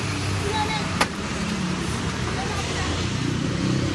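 A motor vehicle engine running steadily close by, with a single sharp knock about a second in, against faint voices.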